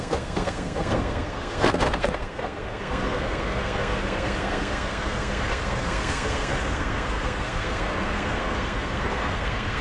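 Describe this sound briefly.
Steady, loud rumbling noise of wind buffeting the microphone.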